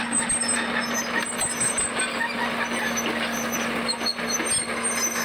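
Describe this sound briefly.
Tracked excavator's diesel engine running steadily with a constant hum, with scattered knocks and crackles over it.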